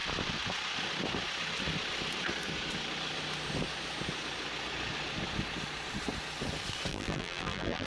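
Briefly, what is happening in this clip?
Ford backhoe's diesel engine running steadily under gusty wind buffeting the microphone.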